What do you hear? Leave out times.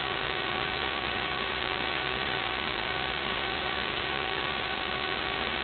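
Steady electrical hum over a bed of hiss, a few evenly spaced steady tones that never change: noise on the audio track of a raw FPV video recording, with no sound of the drone itself.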